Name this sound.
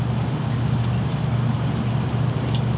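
songbird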